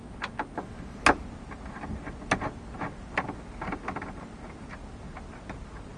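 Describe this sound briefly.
Hand screwdriver turning out the small screws of a 1978 El Camino's instrument-cluster bezel: a long run of small, irregular clicks and ticks, with a few sharper clicks among them.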